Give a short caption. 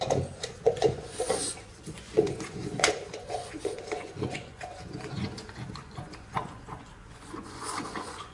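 French bulldog nosing and licking at a plastic peanut butter jar, the jar knocking and scraping irregularly against the floor.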